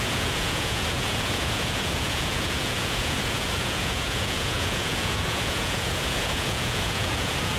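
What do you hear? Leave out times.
Waterfall rushing steadily: a continuous, even noise of falling water that does not change.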